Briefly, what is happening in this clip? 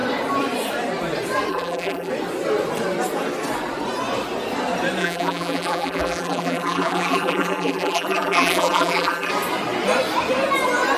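Many people talking at once in a large hall: steady overlapping conversational chatter with no single voice standing out.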